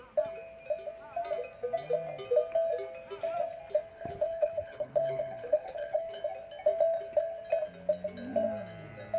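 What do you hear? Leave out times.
Camel bells clanking irregularly as a herd moves about, several bells jangling together without pause.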